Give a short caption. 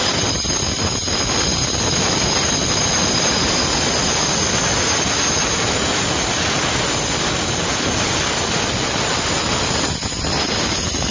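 Angle grinder with a diamond disc running continuously as it cuts a deep groove into stone.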